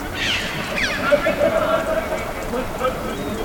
Oileán Chléire, North Harbour - North Harbour, Cape Clear Island
Sunset on a beautiful day on Cape Clear after the last boat has left for the evening.
Mothers shouting at their kids in Irish, seagulls and someone accidentally smashing a wine glass. A nice little snippet of life on Oileán Chléire.
Recorded with an Audio Technica AT2022 onto a Zoom H5.
County Cork, Munster, Ireland, 20 August 2020